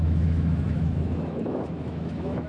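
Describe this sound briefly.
Steady low engine drone with indistinct voices chattering in the background.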